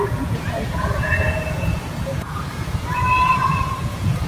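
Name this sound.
children's voices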